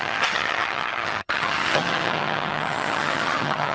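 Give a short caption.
Ice hockey practice: skates scraping across the ice under a string of sharp cracks and thuds as sticks hit pucks and pucks strike the goalie's pads.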